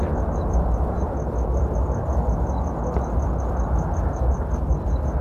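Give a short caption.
Steady low rumble of handling and wind noise from a handheld camera on the move.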